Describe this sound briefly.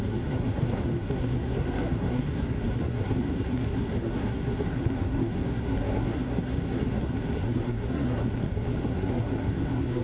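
FPV model aircraft's motor and propeller running steadily, heard through its onboard camera's microphone together with the rush of wind. The sound stays even throughout, heaviest in the low range.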